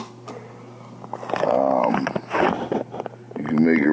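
Singer 239 sewing machine winding down at the start, then run very slowly, with a low steady buzz from its motor. A few light mechanical clicks come in the second half, with a brief voice near the middle.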